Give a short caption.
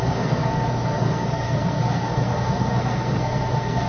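A steady low mechanical hum with a faint constant high whine, unchanging throughout.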